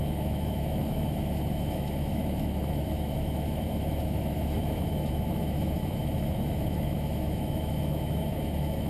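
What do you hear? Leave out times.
Aeroprakt A22LS's Rotax 912 flat-four engine and propeller running steadily at low taxi power, heard from inside the cockpit.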